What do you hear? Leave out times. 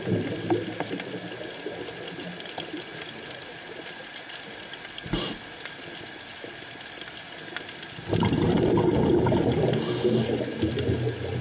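Underwater sound on a coral reef.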